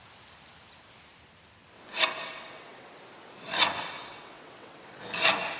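Three rasping scrape strokes about a second and a half apart, each swelling to a sharp peak and then trailing off.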